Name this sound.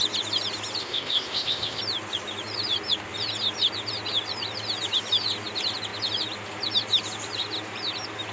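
chicks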